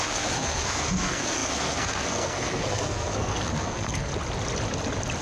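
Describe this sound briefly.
Steady rushing and splashing water from water slides and a shallow splash pool, heard close up, with a few brief louder splashes.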